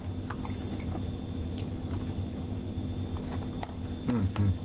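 Wet squishing and small liquid sounds as hands turn and press whole milkfish in a vinegar, soy sauce and garlic marinade in a plastic tub, with scattered small taps against the container. A steady low hum runs underneath.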